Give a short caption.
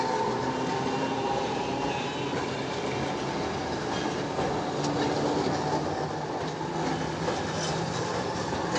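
A multi-car Alexandria Raml tram passing close by.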